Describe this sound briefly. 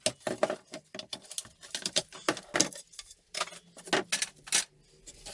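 Hammer knocking on pallet wood slats as a pallet is broken down: runs of quick, sharp taps with short pauses between them.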